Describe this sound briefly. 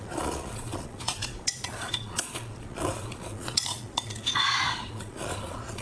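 Metal spoon clinking and scraping against a glass bowl as liquid is scooped, with short sips in between.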